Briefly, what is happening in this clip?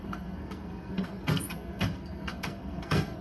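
IGT SAVP slot machine powering up: a low steady hum with scattered clicks and knocks as its reels turn to new positions.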